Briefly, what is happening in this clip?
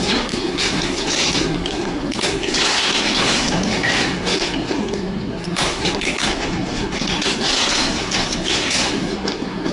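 Leafy greens being picked over by hand: irregular small snaps and crackles of stems breaking and leaves rustling, with a faint steady hum beneath.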